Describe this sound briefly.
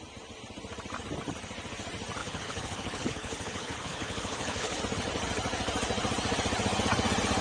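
Honda CRF250 Rally's single-cylinder engine running under way, with wind rushing over the microphone.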